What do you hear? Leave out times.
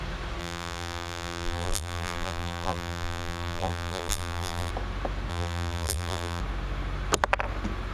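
Hand-squeezed PVC pipe cutter working through PVC pipe.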